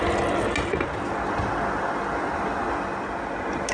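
Glass pot lid set onto a pan of simmering noodles, clinking sharply against the rim twice about a second in and once more near the end, over a low steady hiss.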